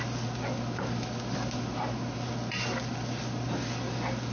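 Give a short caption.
Onions, garlic, curry leaves and spice powders sizzling in oil in a stainless steel frying pan while a wooden spoon stirs and scrapes across the pan, making frequent irregular scraping ticks over a steady hiss. A steady low hum runs underneath.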